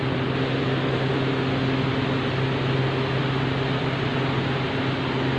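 Steady machine hum, a strong low drone with a few fainter steady tones above it, over a constant hiss.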